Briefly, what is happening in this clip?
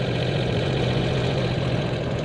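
Track T-800CDi diesel motorcycle's three-cylinder turbodiesel engine pulling away from standstill and accelerating gently, its note slowly rising in pitch and loudness.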